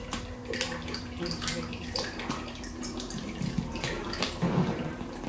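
Hand rubbing and pressing a paper adhesive mounting template flat against a wall: irregular scratchy rustling with small taps.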